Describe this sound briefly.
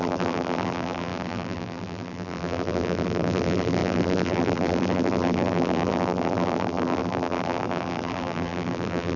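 Ocean surf.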